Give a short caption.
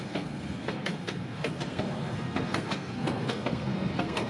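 Class 232 'Ludmilla' diesel locomotive sounding its horn as it passes.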